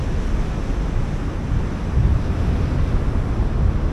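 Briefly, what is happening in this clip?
North Sea surf breaking on a sandy beach, rising and falling in slow surges, with wind buffeting the microphone in a low rumble.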